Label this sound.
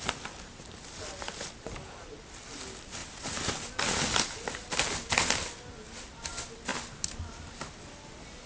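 packaging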